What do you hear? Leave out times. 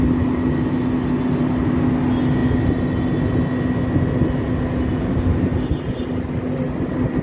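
Steady mechanical hum, a constant low tone over loud, even background noise, with no break or change.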